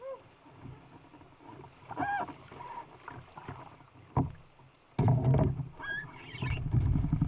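Canoe paddling: paddle strokes and river water splashing around the hull. About four seconds in there is a sharp knock, and louder splashing and thudding follows near the end.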